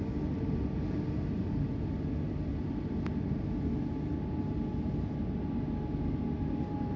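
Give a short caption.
Inside an EDI Comeng electric suburban train running along the line: the steady rumble of wheels on rail under the whine of the traction motors, whose pitch drifts a little with speed.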